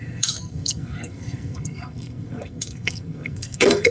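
A plastic soda bottle's screw cap is twisted open, with a brief hiss of escaping carbonation and a few faint plastic clicks. About three and a half seconds in come louder gulps and swallows as the soda is drunk.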